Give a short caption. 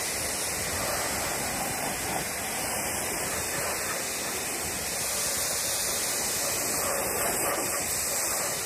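Small electric Kärcher Mini pressure washer running, its water jet hissing steadily as it sprays the boat trailer frame.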